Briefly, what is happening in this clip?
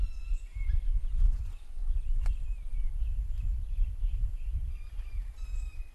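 Wild birds chirping and calling in short, repeated high notes over a low, gusty rumble of wind on the microphone.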